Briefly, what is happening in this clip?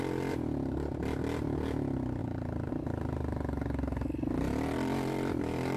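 ATV engine running under varying throttle while riding a dirt trail, its pitch rising and falling repeatedly.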